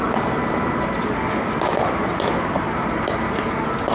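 Sharp pops of baseballs landing in leather gloves during a game of catch. There are several, singly and in quick pairs, over a steady background hiss.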